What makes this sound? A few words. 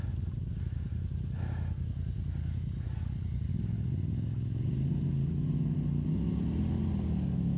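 UTV engine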